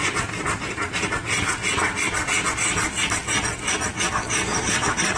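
Coin scratching the coating off a scratch-off lottery ticket in quick repeated strokes, a few a second, getting busier from about one and a half seconds in.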